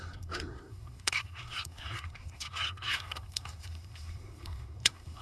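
Plastic wiring-harness connectors and wires being handled and pushed together under a truck's dashboard: scattered light clicks and rustling, with one sharp click about five seconds in as a connector snaps home, over a low steady hum.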